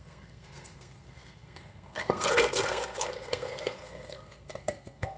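Raisins tipped from a bowl into a glass blender jar holding milk, pattering and rattling against the glass for about two seconds. A few short sharp clicks follow near the end.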